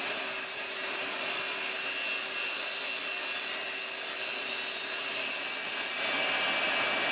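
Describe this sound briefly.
Table saw running at speed and cutting a pine board.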